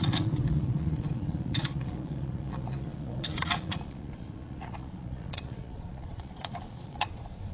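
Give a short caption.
Metal tool clicking and tapping against the steel bearing adjuster ring of a car differential as it is worked round.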